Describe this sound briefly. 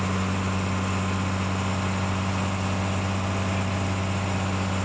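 Fishing boat's engine running at a steady speed, a constant low drone.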